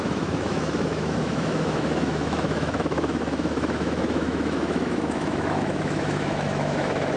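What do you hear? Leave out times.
H-60 helicopter flying in low and hovering close overhead, a steady dense rotor and turbine noise.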